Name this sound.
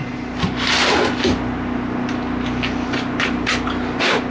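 tool handling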